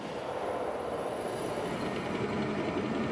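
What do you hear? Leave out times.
M1 Abrams tanks driving.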